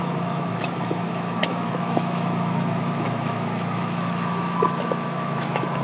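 A steady machine hum, like an engine or motor running without change, with a few faint clicks over it.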